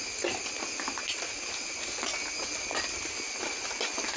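A steady, high-pitched drone of insects in the trees, with faint irregular clicks over it.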